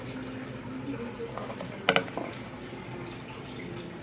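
A single sharp click about two seconds in, against a quiet steady background.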